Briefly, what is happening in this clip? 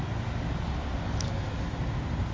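Steady low rumble of an Irish Rail diesel train's engines idling at the platform, with a couple of faint ticks.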